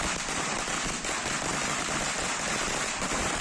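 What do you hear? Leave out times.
A long string of firecrackers going off: a loud, rapid, unbroken crackle of many small bangs.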